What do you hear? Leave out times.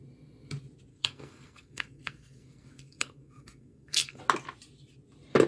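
Ratcheting wire crimper clicking as it is squeezed shut on an insulated spade terminal and released, with scattered snaps and handling noise from the tool and wire.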